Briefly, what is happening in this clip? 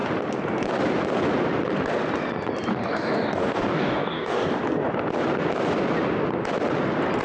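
A dense, continuous barrage of fireworks: many overlapping bangs and crackles from aerial shells and firecrackers.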